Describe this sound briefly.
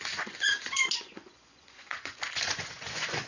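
Rubber squeaky smiley-face toy squeaking repeatedly as a dog presses it down with its front paws. The squeaks each slide down in pitch and come in runs of several at a time with short pauses between.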